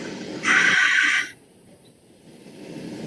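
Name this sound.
microphone noise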